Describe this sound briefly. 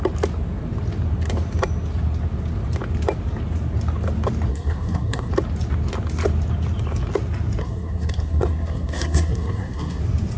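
Fingertips and fingernails pressing and picking a vinyl overlay onto a wheel center cap, giving scattered, irregular small clicks and taps over a steady low background hum.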